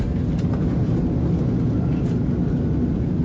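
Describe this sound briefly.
Cabin sound of an Airbus A330-300 landing on a wet runway: a steady rumble with a thin engine whine, growing louder.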